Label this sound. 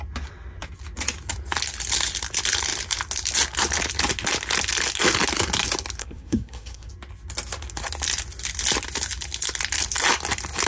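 foil wrapper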